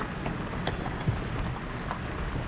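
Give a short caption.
Car driving on a dirt and gravel road: a steady low rumble of tyres and road noise, with scattered sharp clicks of gravel.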